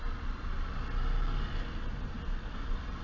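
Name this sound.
motorcycle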